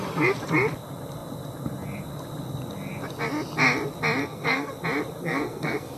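A run of duck quacks: about three quick quacks at the start, then after a pause a longer string of about seven, loudest at its start and tapering off.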